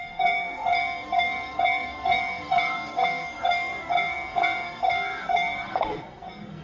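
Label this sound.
level crossing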